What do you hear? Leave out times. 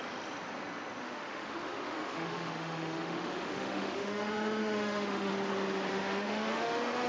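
Double-decker diesel buses running along a street, the engine note rising and falling as they accelerate and change gear, over steady traffic noise.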